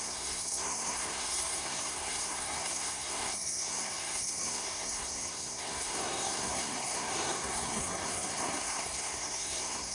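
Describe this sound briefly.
Brazing torch flame burning with a steady hiss while copper refrigerant lines are brazed onto a heat pump's new reversing valve.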